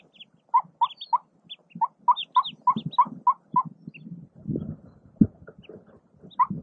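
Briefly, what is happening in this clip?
Mallard ducklings peeping and the hen's soft clucking, short calls in quick runs of several notes.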